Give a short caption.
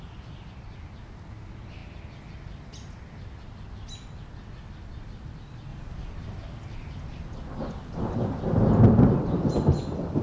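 Thunder.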